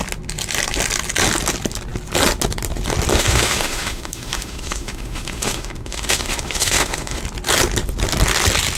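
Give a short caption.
Foil trading-card pack wrappers crinkling and tearing as packs of basketball cards are ripped open and handled, an irregular crackle throughout.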